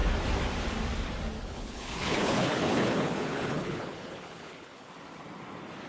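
A low boom, then a rushing noise like surf washing in, swelling about two and a half seconds in and fading away.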